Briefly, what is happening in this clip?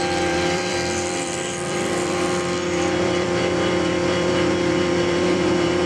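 Workshop circular-saw machine running steadily.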